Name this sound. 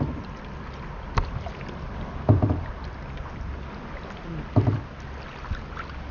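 kayak paddle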